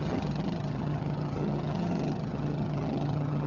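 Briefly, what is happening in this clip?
Eurosystem walk-behind grass mulcher running steadily as it cuts tall grass, its small engine under load, with scattered sharp clicks.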